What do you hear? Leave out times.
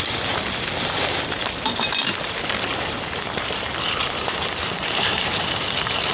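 Bacon and sausage frying in vegetable oil in a camping frying pan.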